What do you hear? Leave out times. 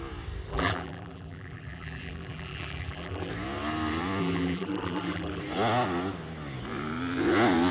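Yamaha YZ250F four-stroke single-cylinder motocross bike revving hard and backing off again and again as it rides the jumps and berms.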